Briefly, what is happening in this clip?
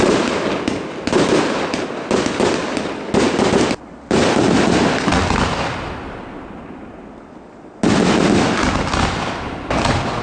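Fireworks display: shells bursting in rapid clusters of sharp bangs and pops, fading away between clusters before the next volley starts again suddenly.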